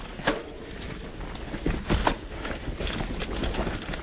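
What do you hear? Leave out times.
Mountain bike clattering over wet rocks and roots: irregular knocks and rattles over a steady low rumble.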